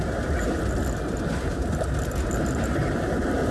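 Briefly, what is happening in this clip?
Wind blowing across the microphone: a steady, rumbling hiss.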